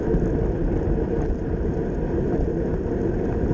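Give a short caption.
Steady wind rush over a handlebar-mounted camera's microphone, with the tyre and road noise of a racing bicycle moving at speed.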